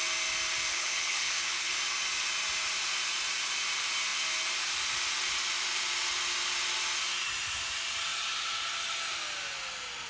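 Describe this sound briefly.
Electric angle grinder spinning up and cutting through a steel engine timing chain with a loud, steady grinding hiss.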